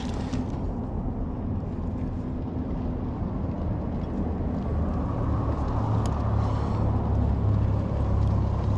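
Steady low rumble of road traffic going by, growing louder in the second half, with a couple of light knocks near the start.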